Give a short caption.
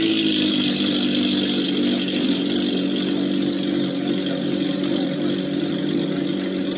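Ferrari 458 Italia's naturally aspirated V8 through an IPE F1 exhaust, pulling away.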